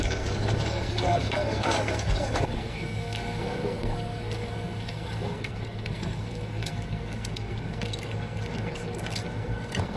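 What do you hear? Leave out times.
Outdoor field ambience of soldiers: indistinct voices talking in the background, with scattered clicks and knocks of gear and a steady low hum beneath.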